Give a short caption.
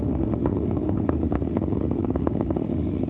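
Soyuz booster's first-stage and strap-on booster engines during ascent: a steady low rumble full of sharp crackles, heard through the launch broadcast feed.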